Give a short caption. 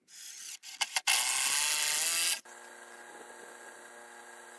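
Ryobi cordless impact driver running in several bursts, spinning up as it drives long structural screws into rough-cut timber.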